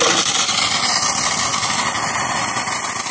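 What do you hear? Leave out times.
Pressurised water jet hissing out of a homemade water gun, a plastic soft-drink bottle pumped full of air with a narrow tube as nozzle.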